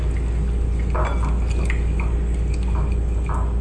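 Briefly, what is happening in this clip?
A hand mixing a wet spice-and-water marinade in a plate: faint soft squelching and scattered small clicks against the plate, over a steady low hum.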